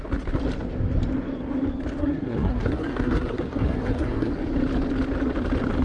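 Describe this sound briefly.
Mountain bike descending a dirt trail at speed: a steady rush of knobby tyres rolling over the dirt, the bike rattling, and wind rumbling on the camera microphone.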